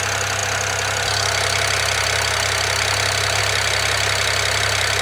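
BMW N54 twin-turbo inline-six idling steadily under an open bonnet, still warming up on its first heat cycle after a rebuild. It runs smoothly, without the rough idle it used to have.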